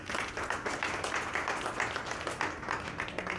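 A small group of people clapping by hand, scattered, uneven claps that stop shortly before the end.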